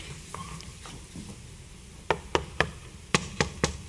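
Knocking on a wooden stage-set door: three quick knocks, then three more knocked back in answer about half a second later.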